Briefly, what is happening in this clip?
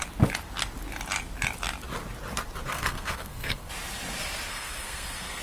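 Hand-cranked eggbeater drill with a spade bit boring into a raw potato: irregular clicks and scraping from the gears and the cutting bit.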